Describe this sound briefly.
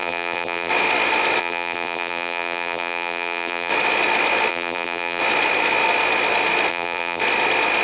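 8 mm film projector running: a steady mechanical whir with fast, even clatter from the film transport and a constant high whine.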